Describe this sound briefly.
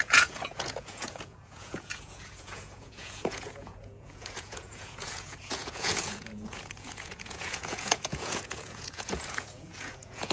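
Plastic bags and sleeves crinkling as a hand sorts through them, with scattered clicks and knocks of small items being shifted about.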